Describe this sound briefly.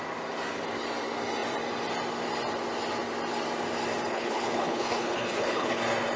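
Schaublin SV52 milling machine running, its milling cutter taking a continuous cut along a straightedge casting: a steady machine hum with several held tones under the even hiss of the cut.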